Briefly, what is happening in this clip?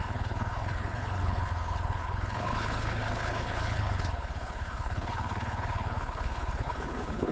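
Yamaha Serow trail bike's single-cylinder four-stroke engine running at low road speed.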